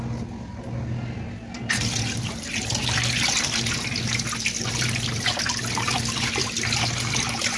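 Water from a tap splashing over fish being rinsed by hand into a plastic tub. It starts suddenly about one and a half seconds in and cuts off near the end.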